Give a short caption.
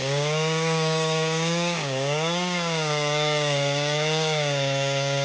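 Husqvarna 395XP, a 94 cc two-stroke chainsaw, running at full throttle and cutting through a large trembesi log.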